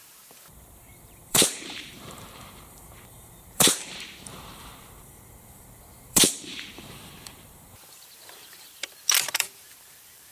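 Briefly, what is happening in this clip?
Moderated Benelli Lupo bolt-action rifle in 6.5 Creedmoor fired repeatedly from a bench.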